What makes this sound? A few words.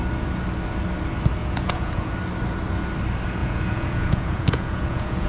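soccer ball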